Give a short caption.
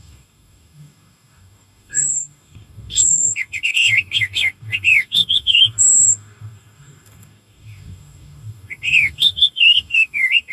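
Orange-headed thrush singing: short high whistled notes scattered through.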